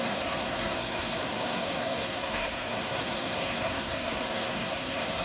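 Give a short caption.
Bandsaw mill running steadily while it saws a rambutan log.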